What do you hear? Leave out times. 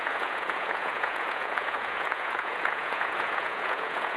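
Concert audience applauding: dense, steady clapping from a large crowd.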